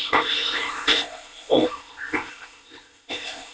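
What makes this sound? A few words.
spatula on wok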